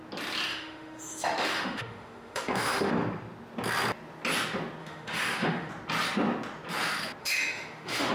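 Hand socket ratchet clicking in a steady run of short strokes, about two a second, as the bolts holding the nose gear mount to the firewall are backed out.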